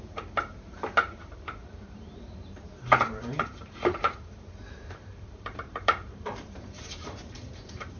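Irregular light metallic clinks and clicks of an Optispark optical distributor being worked into place by hand on an LT1 V8, in a tight fit by the crank pulley, with a cluster of several knocks about a third of the way in.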